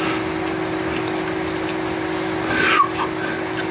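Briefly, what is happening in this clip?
A steady hum at one pitch.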